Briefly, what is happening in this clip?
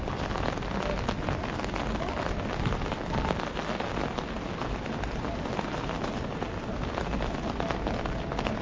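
Steady rain falling on a city street, a constant hiss with many small drops ticking.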